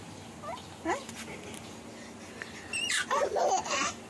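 A baby babbling: two short rising sounds about a second in, then a louder burst of babbling with a sharp high rise near the end.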